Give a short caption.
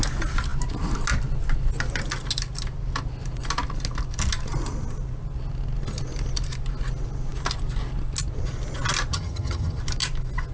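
Irregular clicks, clinks and rattles of metal chassis parts, wires and circuit boards being handled as the front panel assembly of a Farnell ET30/2 power supply is worked free.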